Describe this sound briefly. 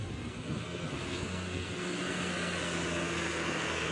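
Coach bus diesel engine pulling away and driving close past.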